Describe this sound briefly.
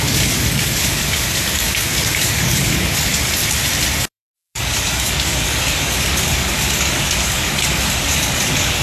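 Steady rain falling, a continuous hiss of drops.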